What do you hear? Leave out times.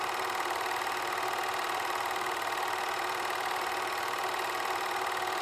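An 8mm film projector running: a steady mechanical whir with a fast, even clatter that never changes.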